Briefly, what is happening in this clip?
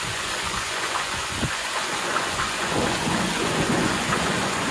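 Steady heavy rainfall.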